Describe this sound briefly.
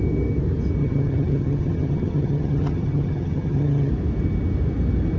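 Steady cabin noise of an airliner in flight: a constant low rumble of engines and rushing air, with a faint steady high tone above it.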